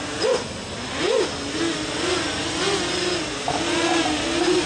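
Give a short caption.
An FPV quadcopter's motors spin two-bladed 7-inch DalProp Fold 2 propellers on an oversized 3D-printed eight-blade hub, making a harsh buzzing drone like a horde of angry bees. The pitch wavers with throttle.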